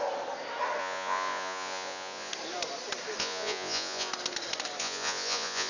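Spectator chatter, then from about two and a half seconds in, a run of close, sharp hand claps at about three a second as the dogs are gaited around the ring.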